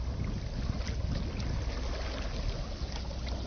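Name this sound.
gas bubbles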